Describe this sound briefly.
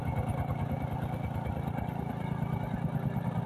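Gasoline tamping rammer running, its small engine and the jumping foot pounding loose soil in a fast, steady rhythm.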